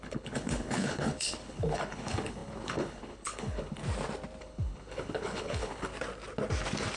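Cardboard shipping box being opened with a box cutter: packing tape slit and torn, flaps pulled open, and plastic packing material crinkling, in irregular scrapes and rustles with a sharp crack just before one and a half seconds in.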